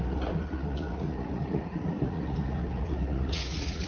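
Hands working sticky glitter slime over a plastic bag: quiet wet handling sounds over a steady low hum, then louder rustling from about three and a half seconds in.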